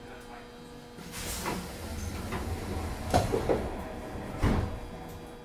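Sanyo 5000 series train car standing at a station, its equipment giving a steady hum. Several dull knocks and thumps come through the car, the loudest just under three and a half seconds in and again about four and a half seconds in.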